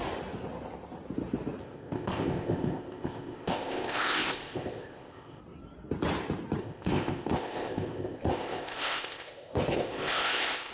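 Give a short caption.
Fireworks going off in quick succession.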